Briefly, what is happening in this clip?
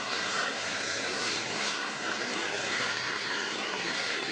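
Racing powerboat engines running flat out, a steady engine sound made of several tones that drift slightly in pitch.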